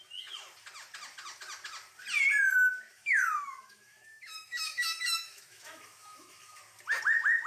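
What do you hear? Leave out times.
Black-throated laughingthrush singing loudly.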